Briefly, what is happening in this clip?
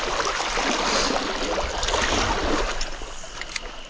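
Water splashing and sloshing at a stream's edge, with rustling and small knocks close to the microphone.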